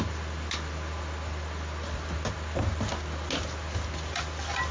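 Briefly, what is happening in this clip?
Scattered light clicks, knocks and rustles of packaged items being handled and shifted inside a cardboard box.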